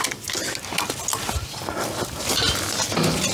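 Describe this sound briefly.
Ratchet strap being cranked to stretch a woven-wire fence tight: spells of rapid metallic clicking and rattling with short pauses between them.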